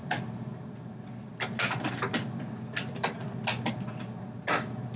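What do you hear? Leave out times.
Scattered sharp clicks and taps, about a dozen at uneven intervals.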